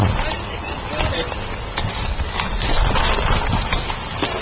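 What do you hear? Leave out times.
Riding noise from a bicycle on a rough road, recorded on a handheld camera: a steady rumble with wind buffeting the microphone and scattered rattles and knocks.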